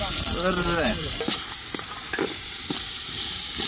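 Onions sizzling as they fry in hot oil in a large cooking pot, stirred so that the ladle scrapes and knocks against the pot now and then. About a second in, a short wavering voice-like call sounds over the frying.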